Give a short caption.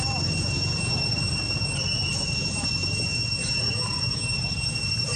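Steady, high-pitched insect drone, two unbroken tones one above the other, over a low rumble.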